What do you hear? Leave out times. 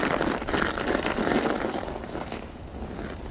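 Norco Optic mountain bike on Schwalbe Ice Spiker studded tyres rolling down a snowy, icy trail.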